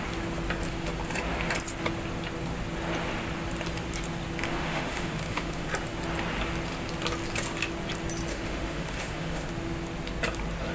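Banana eating: soft chewing and the peel being pulled back, with glass bangles on the wrists clinking and jangling now and then, busiest about two-thirds of the way through. A faint steady hum runs underneath.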